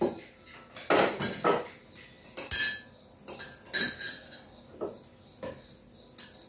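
A metal spoon stirring a glass of lemonade, clinking against the glass in a run of irregular strokes, with one louder knock about two and a half seconds in.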